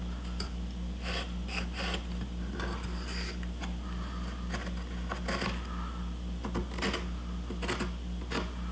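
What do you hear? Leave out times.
Pencil scratching on a cedar board as it traces around a wooden template, in short irregular strokes and ticks, over a steady low hum.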